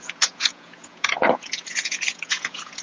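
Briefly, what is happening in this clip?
Ribbon spools being handled and opened on a table: faint scattered clicks and crinkly rustling.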